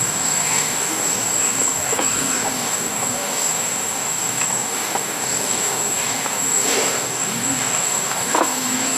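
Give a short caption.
Insects droning steadily at one high pitch.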